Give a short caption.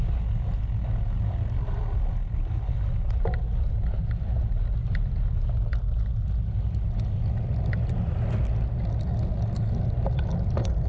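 Steady low rumble of wind and road vibration on a bicycle-mounted camera riding along a wet road, with scattered light ticks throughout.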